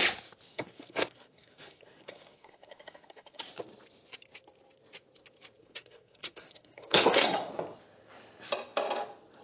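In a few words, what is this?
cordless drill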